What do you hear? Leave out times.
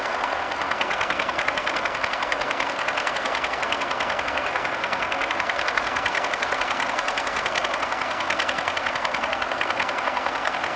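MTZ-80 tractor's D-240 four-cylinder diesel running at high revs with a rapid, hard knocking.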